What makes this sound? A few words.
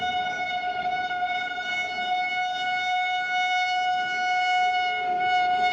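train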